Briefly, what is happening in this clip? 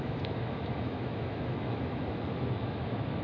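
Steady low hum and even noise inside a Kawasaki–CRRC CT251 train on the Thomson-East Coast Line.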